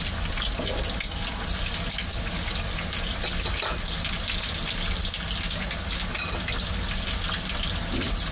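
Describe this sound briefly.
Salmon fillet and sliced garlic sizzling and crackling steadily in hot butter in a nonstick pan. A few times a plastic spatula scrapes the pan and turns the fillet.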